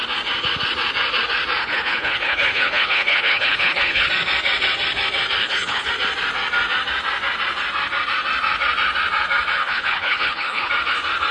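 Model 4-8-4 Daylight steam locomotive and its train running at speed on the layout track, a steady rhythmic rasping rumble of wheels and motor.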